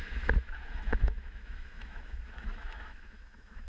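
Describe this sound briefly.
Wind buffeting the action-camera microphone on a mountain bike descending a dirt singletrack, with a steady rush of tyre and trail noise and about five sharp knocks as the bike hits bumps.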